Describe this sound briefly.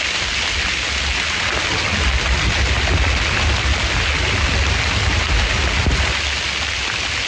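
Steady rain falling on the pond, an even hiss throughout, with a few scattered sharp ticks.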